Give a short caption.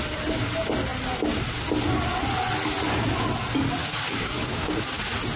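Onions, green chillies and coriander leaves frying in oil in a metal wok while a wooden spatula stirs them. There is a steady sizzle, with scattered clicks and scrapes of the spatula against the pan.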